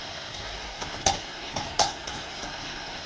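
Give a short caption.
Slow typing on a computer keyboard: a handful of separate keystroke clicks at irregular intervals over a steady hiss.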